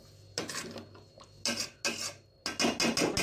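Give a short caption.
Steel spoon scraping and clinking against a stainless steel pot while stirring thick chicken gravy.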